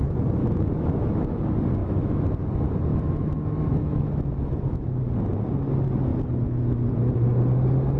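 Motorcycle engine running at road speed under wind and road noise. The engine note holds steady, dips about four and a half seconds in, then climbs gradually toward the end as the bike pulls through the bends.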